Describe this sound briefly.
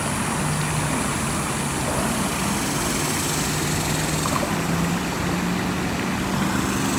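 Traffic on a highway overpass droning over the running water of a shallow creek.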